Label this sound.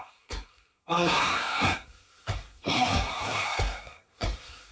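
breathing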